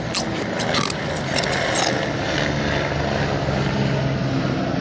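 A few sharp crunches of refrozen powdery ice in the first two seconds, over a steady low hum inside the car.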